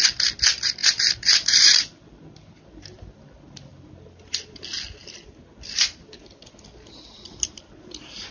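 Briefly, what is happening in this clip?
Beyblade spinning tops whirring and clashing on a plastic tray.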